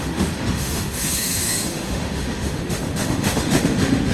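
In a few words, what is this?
freight train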